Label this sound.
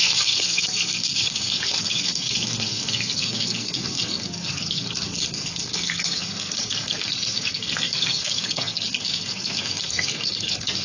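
frying food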